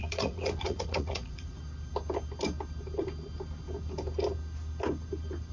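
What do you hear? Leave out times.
Ratchet wrench clicking in short irregular runs with light metal clinks, as fittings on a Yamaha 115 hp outboard's power trim and tilt unit are worked by hand.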